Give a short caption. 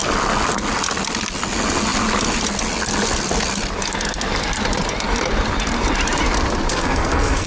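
Mountain bike riding fast down a dirt forest trail: tyres rumbling over the ground and the bike clicking and rattling over bumps, with heavy wind noise on the camera microphone.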